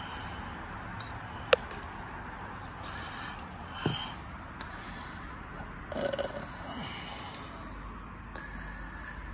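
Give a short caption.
Low steady background noise with a few faint, isolated clicks and taps from wiring and a test clip being handled.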